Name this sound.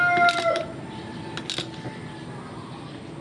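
rooster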